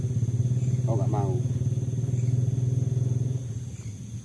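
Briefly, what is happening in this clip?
A loud, steady low droning hum with a fast even pulse, like a small engine running, with a few short murmured voice fragments over it.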